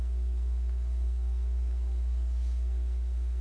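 Steady low hum with a few faint steady higher tones over it, and otherwise nothing distinct.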